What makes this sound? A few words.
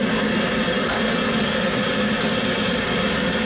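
steam train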